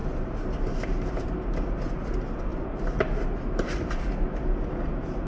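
Light rustling and small taps of hands handling paper price labels on cardboard shoe boxes, a cluster of them around the middle, over a steady low room hum.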